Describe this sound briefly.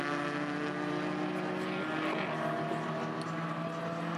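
Cars launching off a drag-strip start line and accelerating hard down the quarter mile.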